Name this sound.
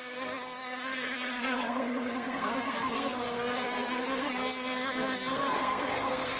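RC boat motor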